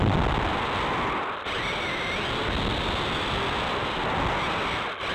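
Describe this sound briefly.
Onboard sound of a Kyosho Inferno GT RC car running on a Novak HV Pro 5.5 brushless motor: loud rushing tyre and wind noise on the car-mounted microphone.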